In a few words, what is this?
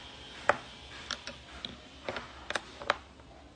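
chair assembly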